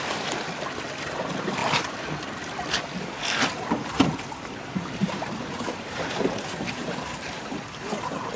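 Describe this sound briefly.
Wind buffeting the microphone over choppy water, with repeated splashes and slaps of water around small sailing boats.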